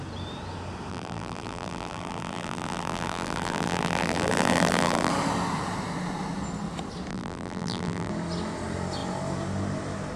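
A road vehicle passing by, its noise swelling to a peak about halfway through and then fading, over a steady low hum. A few short high chirps come in the second half.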